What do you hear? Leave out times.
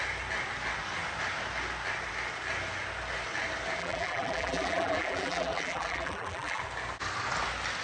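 Several battery-powered toy trains running on plastic track: their small motors and gears whir with a rapid, even clicking.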